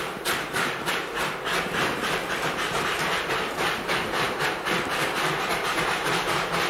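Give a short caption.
Two-foot narrow-gauge steam locomotive working.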